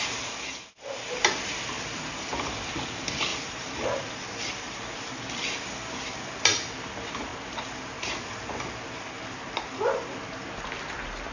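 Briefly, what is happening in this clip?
Food sizzling in a pan on a stovetop, a steady frying hiss, with scattered knocks and scrapes of a utensil against the pan as it is stirred.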